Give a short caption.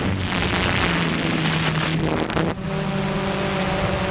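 DJI Phantom quadcopter's motors and propellers droning, heard from the GoPro mounted on it, with wind buffeting the microphone. The hum shifts in pitch now and then as the throttle changes, over a thin steady high whine.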